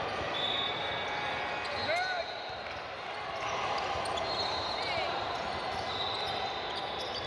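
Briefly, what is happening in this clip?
Indoor basketball game sound: a ball bouncing on a hardwood court and sneakers squeaking, amid voices from players and spectators echoing in a large gym.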